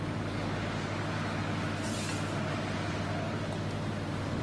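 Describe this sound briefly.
Steady hum of a sausage filler's electro-hydraulic motor-pump, a three-phase motor driving a hydraulic piston, running as it feeds a multi-nozzle portioner.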